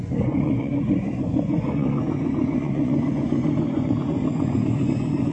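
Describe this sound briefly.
Fishing boat's engine running steadily under way, with water rushing along the hull.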